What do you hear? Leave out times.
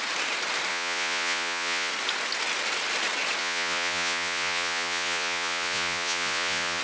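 Heavy rain falling steadily on a corrugated roof: an even hiss, with a few sharp drip ticks.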